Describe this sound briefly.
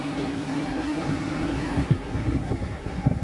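Ski tow boat's engine running at a steady speed, with water rushing past.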